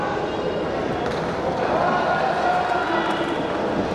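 Steady murmur of a small crowd, with faint scattered voices over it.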